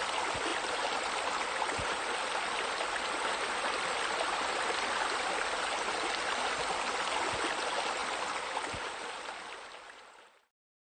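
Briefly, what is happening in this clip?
Steady rush of running water from a pool's water features, with the spa spilling over into the pool.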